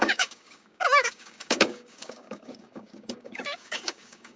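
A few short, wavering animal cries, one about a second in and another near the end, with a couple of sharp knocks and clinks.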